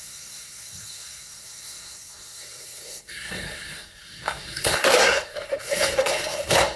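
LEGO robot's motors running and plastic parts clicking and clattering as its grabber arm lifts a small plastic trash can up the track and tips it over the container, starting about three seconds in after faint hiss. A few sharp knocks, the loudest about five seconds in, come as the can swings over and turns upside down.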